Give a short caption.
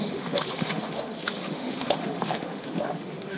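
A hooked fish thrashing at the water's surface on a lure close to the bank: an irregular run of small splashes and slaps.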